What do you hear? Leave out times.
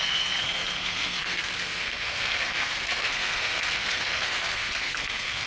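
Heavy rain falling.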